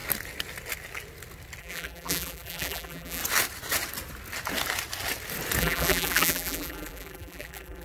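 Dry fallen leaves rustling and crackling, with scattered small snaps and clicks, as a gloved hand works among the leaf litter.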